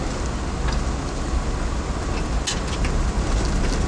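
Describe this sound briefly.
4x4 driving along a rough dirt forest track, heard from inside the cab: a steady low rumble of engine and tyres, with scattered sharp clicks and knocks.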